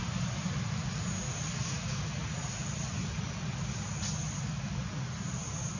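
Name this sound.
cicadas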